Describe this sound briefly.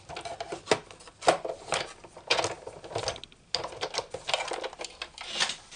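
Irregular clicks and clatters of hard plastic being handled: the cutting plates of a Big Shot die-cutting machine being taken off its platform and set aside.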